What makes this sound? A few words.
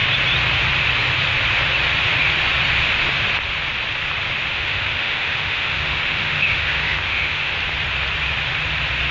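rain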